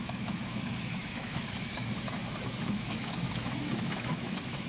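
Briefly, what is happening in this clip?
Miniature railway train running along its track, heard from an open passenger carriage: a steady low drone from the locomotive with the rumble and hiss of wheels on the rails.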